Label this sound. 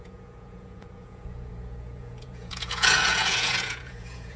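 peanuts in pan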